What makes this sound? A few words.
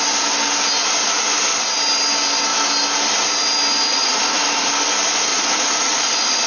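table saw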